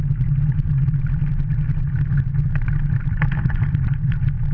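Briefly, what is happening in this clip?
Wheeled dog kart rolling along a gravel and snow track: a steady low rumble from the wheels and frame, with scattered crunches and clicks.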